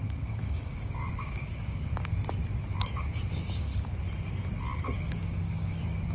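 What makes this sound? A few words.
frog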